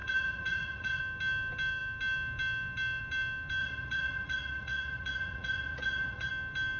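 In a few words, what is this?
train horn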